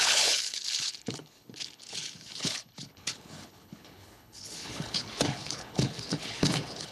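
Potting mix and a plastic flowerpot being handled while a seedling is potted up: a loud rustling hiss in the first second, then quieter rustling, and from a little past halfway a run of sharp, irregular taps and knocks.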